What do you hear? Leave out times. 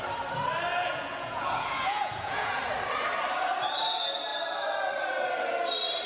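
A handball bouncing and knocking on the wooden floor of an indoor sports court, mixed with players' shouts and calls that echo in the large hall.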